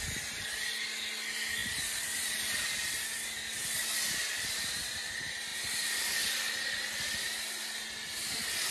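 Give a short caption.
Ryobi 1900 PSI electric pressure washer running with a steady hum while a Chemical Guys foam cannon hisses, spraying shampoo foam onto the car.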